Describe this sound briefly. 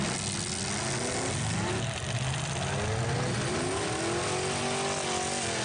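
Several demolition derby cars' engines revving up and down together, their pitches rising and falling over one another as the cars drive and reverse around the dirt arena.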